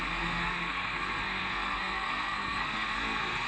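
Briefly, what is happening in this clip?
Dirt late model race car's V8 engine at racing speed, heard from inside the cockpit. Its revs rise and fall repeatedly over a constant rush of wind and track noise.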